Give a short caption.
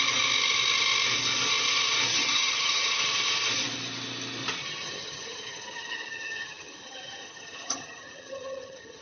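Electric woodworking saw cutting wood: a steady motor hum under a loud rasping cut in two long passes.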